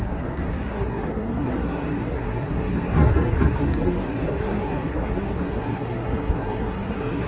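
Kawasaki R211A subway car running on the rails, heard from inside the car: a steady rumble with a couple of knocks about three seconds in. From about halfway through, a faint motor whine rises slightly in pitch.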